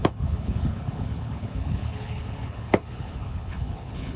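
Two sharp chops of a large knife cutting through rohu fish into a wooden chopping block, nearly three seconds apart, over a steady low rumble.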